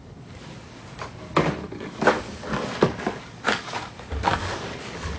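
Handling noise of blister-carded die-cast toy cars: rustles and taps of plastic blisters and card backs against each other and the cardboard box as a handful of cards is pulled out. Nearly quiet at first, with the rustling starting about one and a half seconds in.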